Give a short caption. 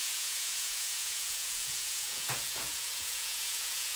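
Chicken and vegetables sizzling steadily in a hot Weber wok on the grill, a continuous frying hiss.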